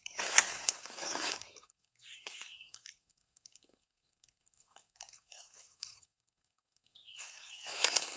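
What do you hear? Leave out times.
Footsteps crunching through dry fallen leaves and twigs: a few loud steps, a stretch of softer rustling with a brief stop.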